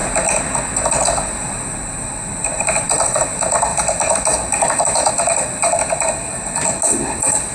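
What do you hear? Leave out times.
Rapid typing on a keyboard, in two runs of quick keystroke clicks with a short pause between them.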